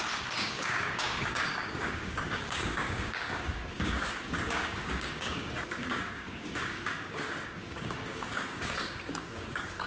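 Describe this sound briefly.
Table tennis ball clicking sharply, again and again, off the bats and the table during rallies.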